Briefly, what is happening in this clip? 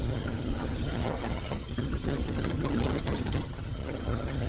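Yeti SB140 mountain bike riding fast downhill over a dirt and rock trail: steady rolling and rattling from tyres, frame and drivetrain, with wind on the microphone.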